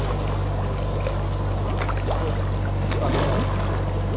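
Steady low hum under an even hiss, with faint voices briefly about three seconds in.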